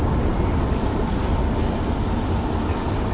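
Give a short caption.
Steady road and engine noise heard inside a moving car, a continuous low rumble.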